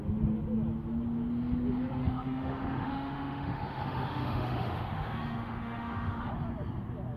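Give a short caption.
Performance car engines passing trackside on a racing circuit.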